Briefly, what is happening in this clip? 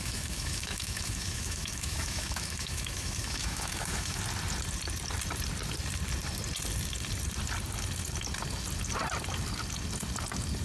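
Food frying in a pan: a steady sizzle with sharp pops and crackles scattered throughout.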